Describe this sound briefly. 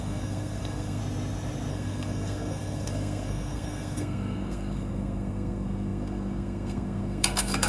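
Steady low hum of a refrigeration compressor.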